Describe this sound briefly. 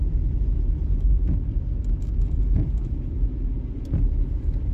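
Low rumble of a vehicle and its tyres crawling over a snow-packed highway, heard from inside the cab, with scattered small clicks and knocks.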